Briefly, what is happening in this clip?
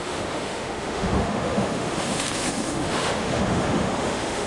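Sea waves washing and breaking against a rocky shore, with wind rumbling on the microphone.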